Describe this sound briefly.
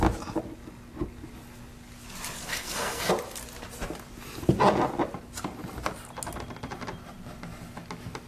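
Hands handling a plastic trim piece against a car's lower door panel: scattered taps and knocks with rubbing and rustling, as the piece is pressed on and the red liner is worked off its adhesive tape. A faint steady hum runs underneath.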